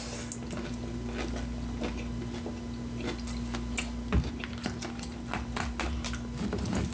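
Close-miked eating of a taco salad: chewing and crunching with many sharp clicks, including utensil and dish sounds. A steady low hum runs underneath.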